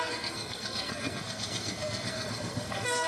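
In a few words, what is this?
train horn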